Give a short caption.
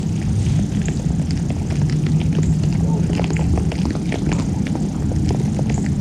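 A cat purring in a low, steady rumble, with many small irregular crunching clicks of chewing over it.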